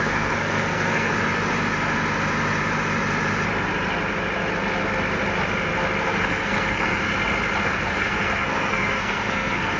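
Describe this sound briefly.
Fishing boat's engine running steadily while the boat is under way, heard from on deck.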